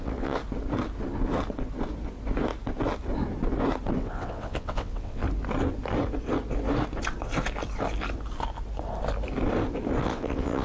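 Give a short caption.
Shaved ice being chewed, crunching and crackling in quick, irregular crunches, heard close up.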